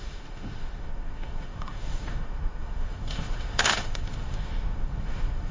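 Wind rumbling on the microphone, with a few faint clicks and one short crunch about three and a half seconds in.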